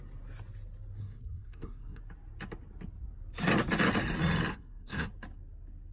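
Cordless power ratchet running for about a second as it spins a bolt loose, then a shorter second burst. A few light clicks of the tool being handled come before it.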